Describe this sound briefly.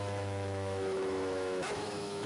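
Kawasaki Ninja H2R's supercharged inline-four running hard on a dyno.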